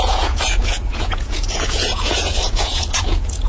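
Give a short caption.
A metal spoon scraping and scooping the flesh out of a halved watermelon, mixed with bites and chewing of the watermelon: a run of irregular short crunches and scrapes.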